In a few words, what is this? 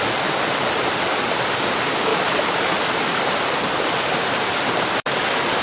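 stream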